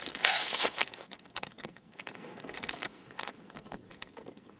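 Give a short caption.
A foil blind-bag packet being torn open and crinkled by hand.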